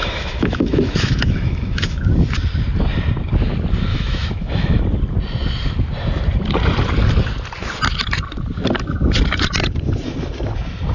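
Water sloshing against a kayak hull and wind buffeting the microphone, a steady low rumble. A cluster of sharp clicks and knocks comes about seven and a half to nine and a half seconds in.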